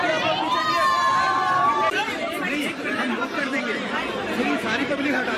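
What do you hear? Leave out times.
Crowd of people talking and calling over one another, many voices at once with no single clear speaker.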